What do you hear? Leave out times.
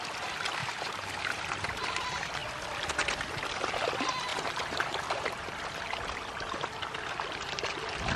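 Hybrid magur catfish crowding and thrashing at the pond surface, a continuous watery splashing and trickling full of small splashes.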